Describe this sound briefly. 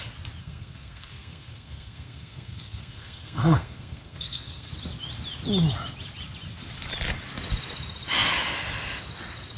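Small birds chirping in quick repeated trills, in two spells, with a person sighing a few times.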